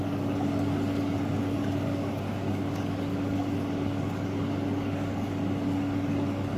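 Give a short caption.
Reef aquarium equipment running: a steady hum from a water pump under a constant wash of moving water.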